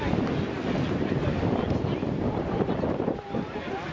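Swim race ambience: swimmers splashing down the lanes under a steady wash of spectators' voices, with wind buffeting the microphone. The level dips briefly shortly before the end.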